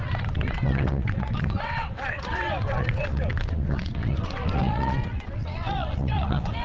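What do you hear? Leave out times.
Many voices shouting and cheering at once from a baseball crowd and team, overlapping with no single clear voice, over a steady low rumble.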